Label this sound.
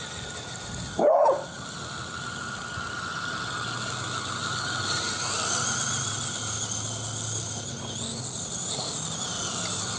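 dog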